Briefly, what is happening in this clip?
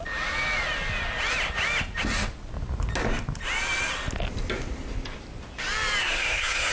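Cordless drill/driver driving pocket-hole screws into poplar frame pieces. It runs in three bursts, its motor whine rising and falling in pitch as the trigger is squeezed and eased, with short knocks between bursts.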